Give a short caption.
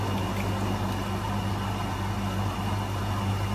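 AEG Lavamat 76850 front-loading washing machine filling: water rushes into the drum from the inlet at the top of the door seal, over a steady low hum.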